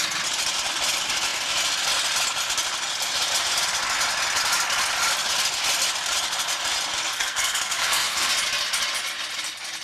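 Shop engine crane being rolled away on its small casters over rough pavement, a loud, steady rattling clatter that fades toward the end.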